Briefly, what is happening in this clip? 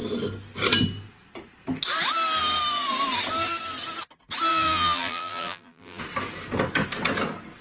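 Steel parts being handled, scraped and rubbed in a metal workshop: a run of scrapes and knocks.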